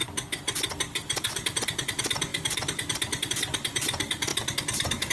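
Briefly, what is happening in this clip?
1/8-scale Allen American model locomotive running on compressed air in reverse gear: its cylinders chuff out air in a fast, even rhythm of sharp puffs as the wheels spin free.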